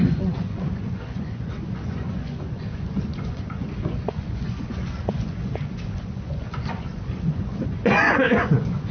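Hushed school auditorium between pieces: a low background hum with a few faint clicks, then a short loud cough near the end.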